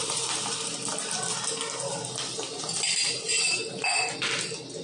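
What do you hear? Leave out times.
Beaten eggs sizzling in hot oil in a steel kadai, a steady hiss that swells and fades as they cook. A flat steel spatula scrapes and clicks against the pan.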